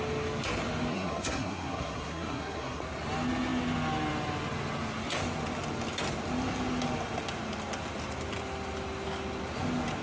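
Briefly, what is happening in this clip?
New Way rear loader garbage truck running while its hydraulic packer cycles to compact a load. The engine and hydraulics hold steady tones that step up and down in pitch as the packer moves, broken by several sharp clanks and bangs from the cart being tipped and the blade working.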